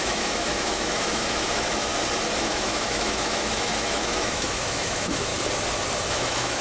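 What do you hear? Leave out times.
Electric garaetteok (rice-cake) extruder running, a steady pulsing motor hum as it pushes out ropes of rice cake.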